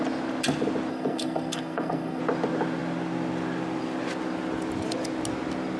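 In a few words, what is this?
gearbox shaft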